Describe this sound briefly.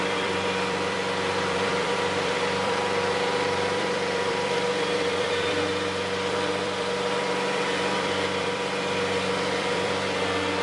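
Bad Boy mower's diesel engine running steadily as the machine drives, with a steady high whine over the engine note.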